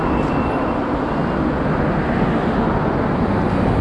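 Steady, loud rush of street traffic noise, even throughout with no distinct events.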